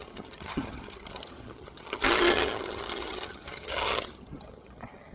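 Goat feed poured from a bag into plastic feed bins, rustling in two short bursts, one about two seconds in and one about three and a half seconds in, with a couple of low bumps in between.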